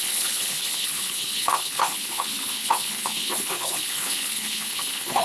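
Sliced bitter melon (ampalaya) tipped into a nonstick pan of onions, tomatoes and peppers frying in oil, which sizzle steadily, with three sharp knocks about one and a half and two and a half seconds in.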